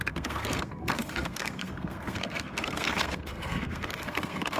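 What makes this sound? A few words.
paper bag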